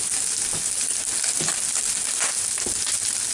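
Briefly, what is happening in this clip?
Ground beef and sliced onions frying in butter and tomato paste in a nonstick skillet: a steady crackling sizzle. A spoon stirs through the pan now and then.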